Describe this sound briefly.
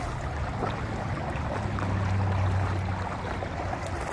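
Water rushing steadily along an open, gravity-fed concrete-lined canal.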